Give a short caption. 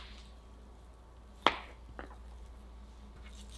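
Plastic cling film crinkling as hands press and fold it around a block of dough, in two spells of rustling.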